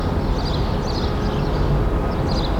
Berlin: Vermessungspunkt Friedelstraße / Maybachufer - Klangvermessung Kreuzkölln ::: 17.05.2011 ::: 18:03
Berlin, Germany